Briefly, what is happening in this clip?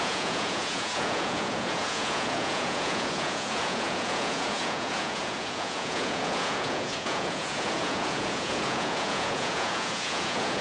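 Several hand-held pole fireworks (Bocairent's traditional canyes) spewing sparks at close range: a loud, continuous, dense hiss that never lets up.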